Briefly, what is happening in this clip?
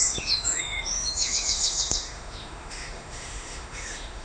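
Small birds singing faintly, with chirps and a few rapid high trills, over a quiet room background.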